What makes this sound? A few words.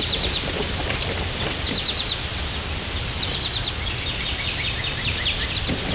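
insects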